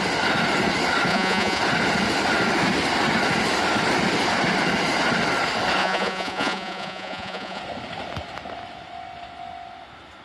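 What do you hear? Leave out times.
Japanese level-crossing warning bell sounding in a steady pulsing ding-ding.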